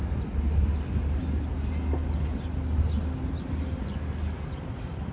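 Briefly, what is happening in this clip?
City street ambience: a steady low rumble of traffic.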